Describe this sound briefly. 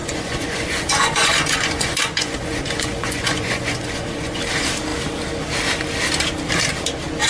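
Stainless worm-drive hose clamps clinking and scraping against a thin sheet-metal stovepipe sleeve as they are slid over an exhaust pipe, in a string of irregular light metallic clicks. A steady low hum runs beneath.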